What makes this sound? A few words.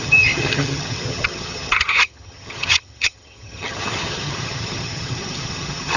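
airsoft pistol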